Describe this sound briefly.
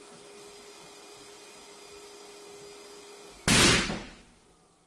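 An electric balloon pump starts up, rising in pitch.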